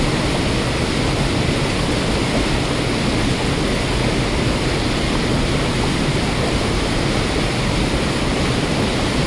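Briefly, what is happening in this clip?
Waterfall and white-water cascades rushing over rock: a steady, unbroken sound of falling water.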